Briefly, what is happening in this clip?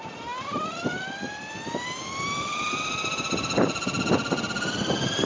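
JR SuperVoyager E500 electric radio-controlled helicopter spooling up.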